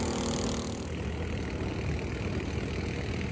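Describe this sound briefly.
Predator 212 single-cylinder engine on a longtail mud motor, fitted with an aftermarket exhaust and an open cone air filter, running hard to drive the boat at speed while the surface-drive prop throws up spray.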